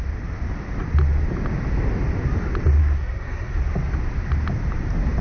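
Wind buffeting the microphone of a camera mounted on a swinging reverse-bungee ride capsule: a steady rush with low rumbling gusts every second or two.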